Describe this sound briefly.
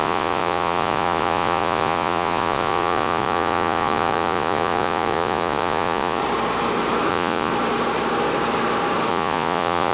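Engine and propeller of a single-engine high-wing light aircraft, a steady loud drone heard from inside the cabin, mixed with wind noise.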